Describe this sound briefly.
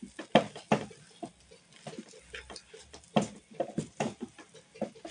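Wooden spatula stirring and mashing thick cooked wheat dough in a metal pot, with irregular knocks, slaps and scrapes against the pot.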